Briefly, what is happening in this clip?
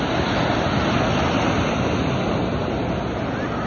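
Ocean surf breaking and washing up a sandy beach.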